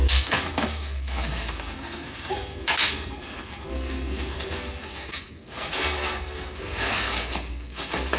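Plastic packing wrap rustling and crinkling as it is handled and pulled away, with several sharp crackles.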